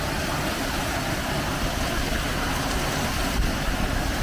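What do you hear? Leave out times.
Hot-spring water pouring over the Yutaki waterfall, a steady rush of falling water.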